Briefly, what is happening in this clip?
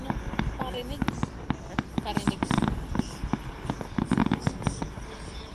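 A fireworks display in a dense barrage.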